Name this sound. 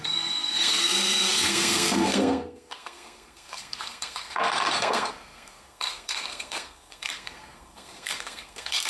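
power drill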